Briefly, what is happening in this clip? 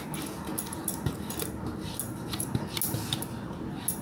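Scattered light clicks and clinks over faint room tone: a dozen or so sharp, brief ticks at irregular intervals.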